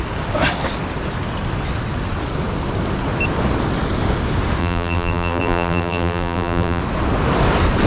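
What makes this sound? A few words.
ocean surf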